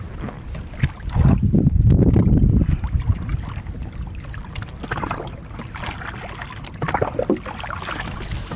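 Wind rumbling on the microphone aboard a small wooden outrigger boat on open water, with a stronger gust about a second in. A few sharp knocks come from the boat.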